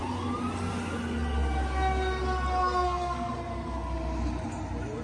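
Emergency vehicle siren passing on the street: the wail sweeps up at the start, then slowly winds down over several seconds, over a low engine rumble that is loudest in the middle.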